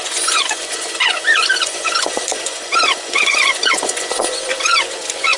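Many short, high chirping calls from a small animal, rising and falling and scattered throughout, with a few sharp clicks. The loudest click comes about four seconds in.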